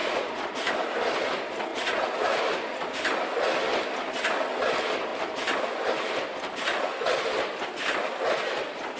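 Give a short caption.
A multihead combination weigher and vertical bagging machine running at about 48 bags a minute.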